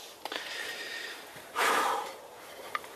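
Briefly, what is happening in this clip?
Folding hand saw cutting into a piece of wood in quick, even strokes, making the two cuts of a V-notch.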